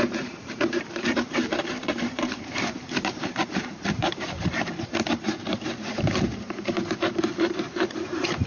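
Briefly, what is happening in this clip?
A utility knife cutting into a corrugated cardboard box: a dense run of short scratchy clicks, broken by a few brief pauses.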